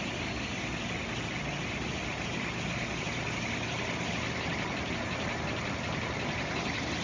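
Glue-lamination toilet tissue and kitchen towel rewinder running steadily, its rollers and paper web giving a continuous hum under an even hiss.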